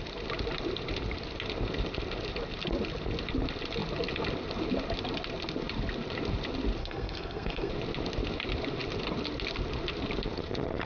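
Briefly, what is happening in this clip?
Underwater ambience picked up through an action camera's waterproof housing: a muffled wash of water with scattered faint clicks and crackles throughout.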